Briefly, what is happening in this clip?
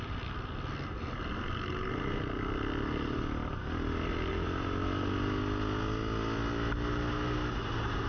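Sport quad (ATV) engines running: one is revved up and down several times over a steady low engine drone.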